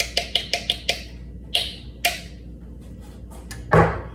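A quick run of about ten sharp clicks, two more a moment later, then a single louder knock near the end.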